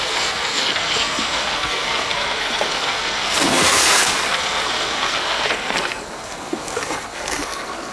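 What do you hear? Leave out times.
Water splashing and lapping.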